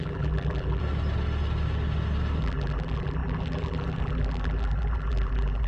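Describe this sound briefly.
Volvo 235EL excavator's diesel engine running steadily with a low drone.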